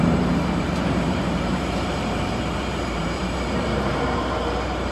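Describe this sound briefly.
CNC oscillating-knife cutting machine running, a steady machine hum with its vacuum blowers going.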